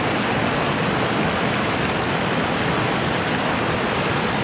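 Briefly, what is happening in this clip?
Fast-flowing mountain river rushing over rocks: a steady, loud wash of water.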